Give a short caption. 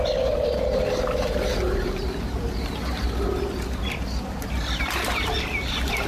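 Swamp wildlife.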